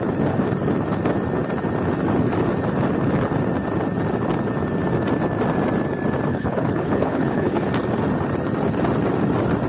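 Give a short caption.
Wind buffeting the microphone on an electric scooter at about 55 km/h, over a steady high whine from its electric drivetrain, a Flipsky 6384 motor with a chain and sprocket.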